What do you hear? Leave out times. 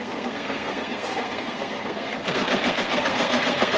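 Commercial kitchen noise.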